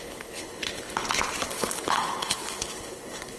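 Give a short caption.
Blue-dyed gym chalk and crumbled cloud soap being crushed and squeezed by hand: irregular dry crunching and crumbling, with sharp snaps now and then as pieces break.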